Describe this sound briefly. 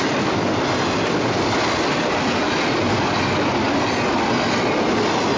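Freight train cars rolling past at close range, a steady rumble with the wheels clicking rhythmically over the rail joints.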